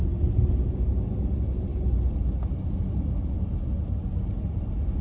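Car driving along a street, heard from inside the cabin: a steady low rumble of engine and road noise.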